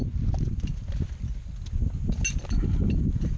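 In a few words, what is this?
wind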